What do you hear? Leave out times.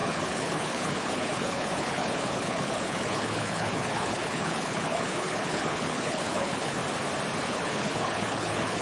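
Whitewater cascade rushing over rocks: a loud, steady rush of water.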